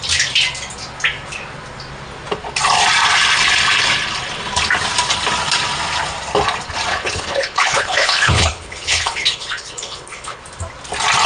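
Fermented jam mash (braga) poured from a plastic jug through a plastic funnel into a glass carboy, splashing in runs that are loudest about two and a half seconds in and again near the end. There are clicks and knocks from the jug between the pours.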